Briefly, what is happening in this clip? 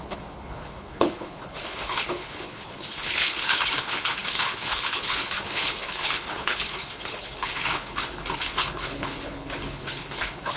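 Homemade plastic-bottle water clock (clepsydra).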